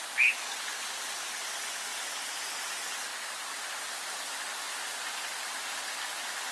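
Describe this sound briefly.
Steady rush of a flowing stream.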